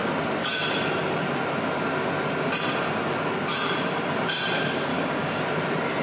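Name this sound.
handling noise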